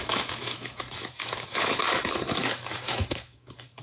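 A foil trading-card pack being torn open, its wrapper crinkling, loudest about one and a half seconds in. The crinkling stops about three seconds in, leaving a few faint clicks as the cards are handled.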